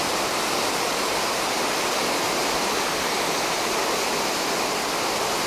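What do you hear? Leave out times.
Steady rushing hiss of the open sea churning past the cruise ship, mixed with wind, with a couple of soft low bumps.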